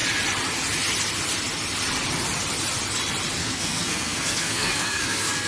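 Steady hiss of factory noise as a handheld wire-harness tape-wrapping machine is worked along a harness, with a faint high whine coming in near the end.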